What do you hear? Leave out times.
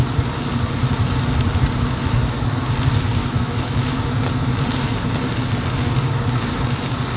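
Steady low mechanical hum under an even hiss, with faint scattered crackles: machinery running continuously.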